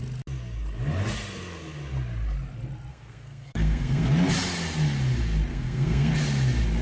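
Abarth's turbocharged 1.4 four-cylinder engine, fitted with an induction kit and a dump valve, revved in repeated quick blips while standing still; each rev rises and falls in pitch. It gets louder about four seconds in.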